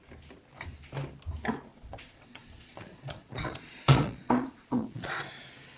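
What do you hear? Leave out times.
Hands handling the parts inside the opened plastic hull of an RC Leopard 2 tank: irregular small clicks, taps and scrapes of plastic and small metal pieces.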